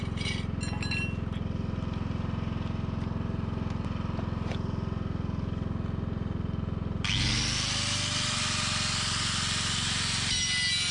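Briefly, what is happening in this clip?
Handheld angle grinder grinding old weld bead off a rusty steel square-tube part, a loud hissing grind of disc on metal.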